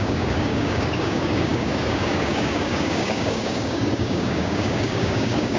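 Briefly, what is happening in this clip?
Double-stack intermodal container freight train passing close by at speed: a loud, steady rumble of its cars and wheels running on the rails.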